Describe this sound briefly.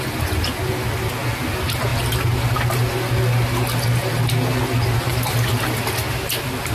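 Water splashing and dripping in irregular small bursts as raw squid are handled and rinsed in a basin of water, over a steady low hum.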